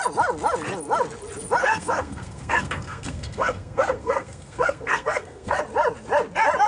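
Tethered guard dog barking over and over in quick succession, about three short barks a second.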